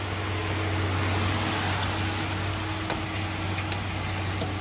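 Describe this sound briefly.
Steady low hum of a car engine idling close by, with a light wash of road noise over it.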